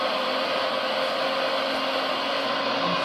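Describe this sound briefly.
Premacon 1:14.5 RC Liebherr R956 excavator running steadily as it digs: a continuous whirring hum from the model's drive and its sound module's imitation of the real machine's diesel engine.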